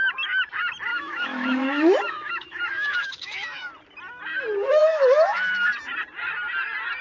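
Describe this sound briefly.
A flock of birds honking, many short calls overlapping.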